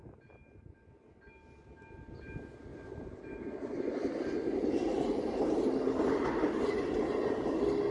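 Level-crossing warning bell ringing in a steady repeated chime while a regional passenger train approaches. The train grows louder from about one and a half seconds in and passes over the crossing loudly in the second half, covering the bell.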